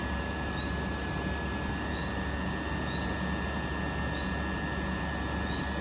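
Class 377 Electrostar electric multiple unit standing at the platform, its equipment giving a steady low hum with a thin, steady high whine. A bird repeats short rising chirps about once a second.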